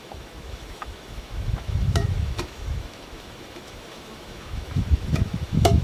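Gusty low rumble of wind on the microphone, with a few light knocks and clinks as a plastic blender cup is tipped against a glass mason jar to empty blended herbs into it.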